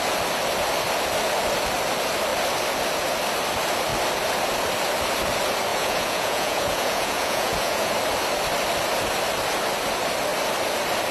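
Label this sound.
aircraft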